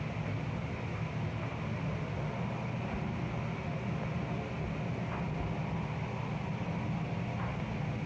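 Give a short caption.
Steady low rumble of commercial gas range burners firing under large stockpots.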